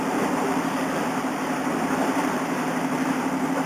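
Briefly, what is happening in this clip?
Boat engine running steadily under way, a constant drone with an even hum.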